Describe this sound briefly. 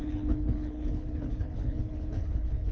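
Key System 187 electric streetcar running along the track: a steady low rumble of wheels on rail.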